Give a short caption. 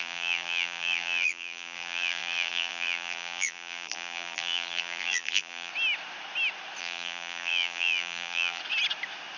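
Ospreys chirping at the nest while a chick is fed.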